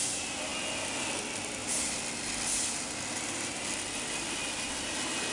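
Steady factory machinery noise: a broad mechanical hum with a constant drone, and two short bursts of hiss about one and a half and two and a half seconds in.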